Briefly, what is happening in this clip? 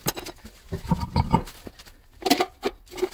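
Lug wrench work on car wheel bolts: scattered metal clicks and clinks of a torque wrench, socket and breaker bar on the bolts.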